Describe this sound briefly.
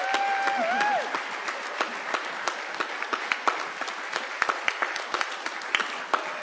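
Audience applauding.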